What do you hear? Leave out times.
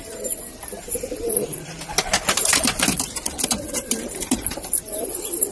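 Iraqi Zark domestic pigeons cooing over and over, with louder bursts of rustling and sharp knocks.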